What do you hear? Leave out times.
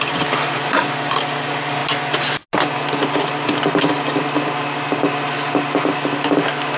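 Small clicks and taps of pliers and tiny screws against hard 3D-printed plastic engine parts during hand assembly, over a steady low hum.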